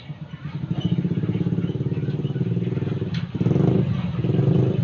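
A motorcycle engine running at idle with a steady, even note, swelling louder twice about three and a half and four and a half seconds in. A single sharp click just before the first swell.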